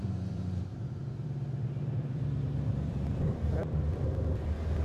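Audi V8 engine in a Porsche Boxster running just after being started, settling from its start-up flare to a steady idle about a second in. A single knock sounds near four seconds in.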